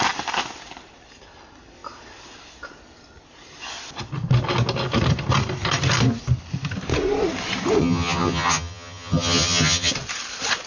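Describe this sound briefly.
Handling noise from unpacking a small metal wood stove and its sheet-metal panels from a wooden crate.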